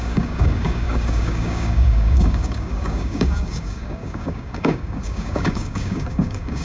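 Scattered light plastic clicks and knocks as the cordless lawnmower's plastic housing and parts are handled and prised at, with one sharp click about four and a half seconds in, over a low rumble.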